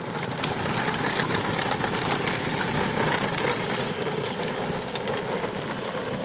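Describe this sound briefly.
Battery-powered children's ride-on quad running along asphalt.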